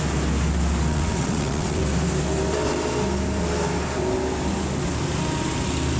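Street traffic: a steady, heavy engine rumble from passing trucks and motorbikes.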